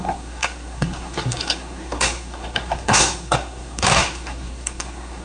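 Plastic clicks and snaps from a snap-on screwless wall plate being pressed onto its mounting plate around a GFCI receptacle: a few lighter clicks, then the loudest snaps about three and four seconds in.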